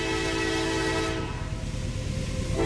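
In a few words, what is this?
train horn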